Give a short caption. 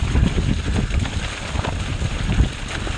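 Mountain bike descending a rough, muddy trail at speed: wind buffeting the microphone over the rolling of the knobbly tyres, with frequent rattles and knocks from the bike over bumps.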